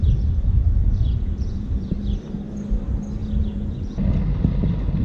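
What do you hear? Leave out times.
Wind rumbling on the microphone.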